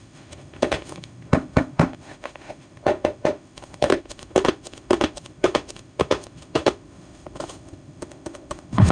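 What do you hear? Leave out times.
Hands handling a cardboard phone box, with scattered taps, knocks and clicks.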